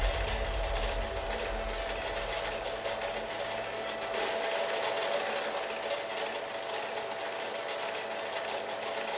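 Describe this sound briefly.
A small machine running steadily with a light mechanical clatter.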